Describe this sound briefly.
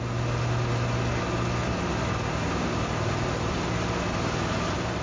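Motorboat engine running at low revs.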